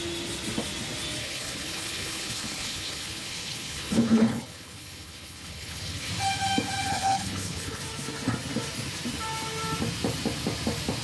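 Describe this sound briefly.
Hand sanding of the painted Yamaha R15 fuel tank: sandpaper rubbing over the paint.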